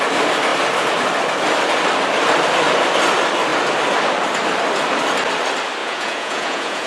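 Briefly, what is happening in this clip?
Cars of a CN freight train rolling past.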